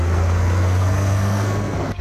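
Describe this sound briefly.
A motor vehicle's engine running loudly and steadily.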